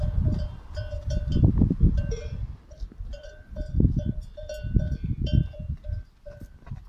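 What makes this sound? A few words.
cowbell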